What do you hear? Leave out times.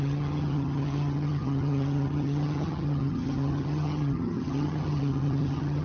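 Yamaha jet ski engine running, its pitch rising and falling with the throttle, with splashing spray and surf.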